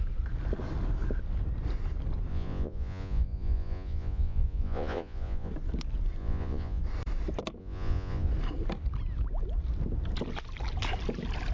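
Wind buffeting the microphone in a steady low rumble, with scattered clicks and knocks as a plastic fish clip and its cord are handled on the kayak; the knocks come thicker near the end.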